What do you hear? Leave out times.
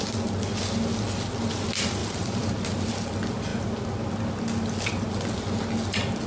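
Crab shells being cracked and picked apart by hands in plastic gloves: soft, faint squishing with scattered small cracks.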